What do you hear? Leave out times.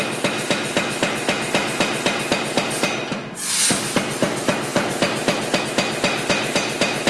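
Blu Max 110 power hammer forging a red-hot steel bar.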